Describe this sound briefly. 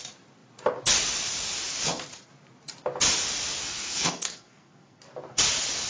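Compressed air hissing in repeated bursts from a hand-held pneumatic gripper on an air line, cycled on and off to pick and place parts.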